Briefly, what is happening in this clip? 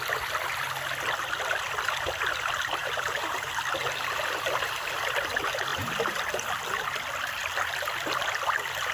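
A small creek trickling and babbling steadily over stones and a low drop.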